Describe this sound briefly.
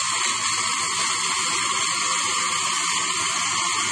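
Electric mixer grinder running steadily, its jar grinding roasted chickpeas and almonds into powder. It starts abruptly and holds one even whir.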